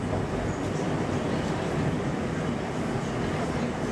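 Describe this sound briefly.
Moscow metro 81-765.2 train running, heard from inside the car.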